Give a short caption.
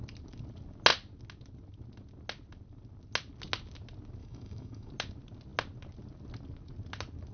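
Fire burning in a fireplace, crackling: irregular sharp pops and snaps over a low steady rumble.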